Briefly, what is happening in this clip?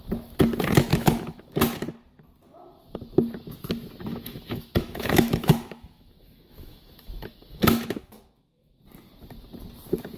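Scattered clicks, knocks and shuffling from players moving about and handling Nerf foam-dart blasters.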